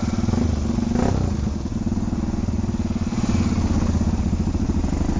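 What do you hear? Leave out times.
Motorcycle engine running steadily at low revs close up, the bike creeping along a rough dirt trail.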